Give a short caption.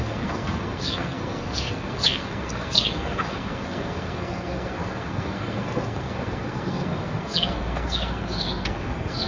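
Street ambience.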